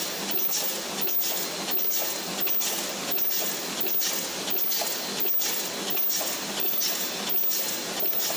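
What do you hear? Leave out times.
Automatic paper bucket forming machine running at production speed.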